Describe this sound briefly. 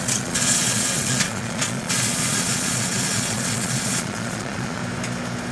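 Proctor-Silex microwave oven humming as the metal screws inside arc.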